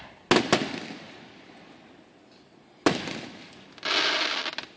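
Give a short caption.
Aerial firework shells bursting overhead.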